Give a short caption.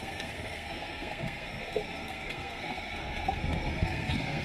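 Underwater ambience heard through a submerged camera while swimming with fins: a steady, muffled water rush with scattered faint clicks.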